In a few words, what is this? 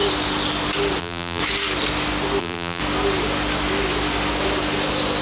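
knife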